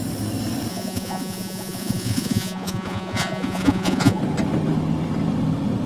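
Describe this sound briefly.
Oxy-fuel cutting torch hissing steadily as it cuts through steel plate.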